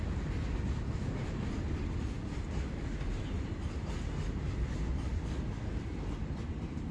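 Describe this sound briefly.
Goods train of open-top steel box wagons rolling past close by: a steady rumble of steel wheels on rail with rapid clickety-clack over the rail joints.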